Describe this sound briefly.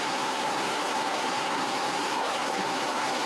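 Water rushing over rock slabs of a stream cascade into a pool, a steady hiss.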